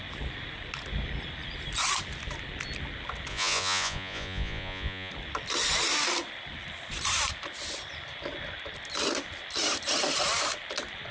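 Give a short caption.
Hands taking apart the gearbox and motor of an RC 6×6 truck: scattered clicks and knocks of small metal and plastic parts.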